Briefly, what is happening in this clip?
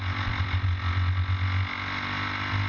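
Racing go-kart's small single-cylinder engine, heard up close from on board at race speed.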